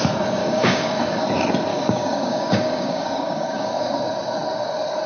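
Small butane torch lighter's flame hissing steadily as it burns the insulating varnish off the end of an enamelled copper coil wire, with a few sharp clicks in the first three seconds.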